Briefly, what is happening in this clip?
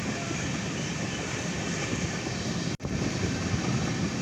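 LHB passenger coach running at speed, heard at an open window: a steady rumble and rush of wheels on rail and wind, with rapid clatter over the track.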